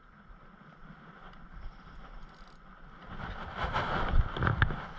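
A hooked crappie splashing at the water's surface while being reeled in: faint at first, then louder from about three and a half seconds in, with several sharp splashes.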